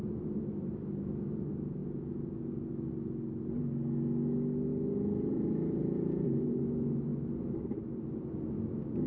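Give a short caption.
Mercedes-AMG GT R Pro's twin-turbo V8 running through an aftermarket Fi exhaust while driving. The engine note holds fairly steady for most of the stretch.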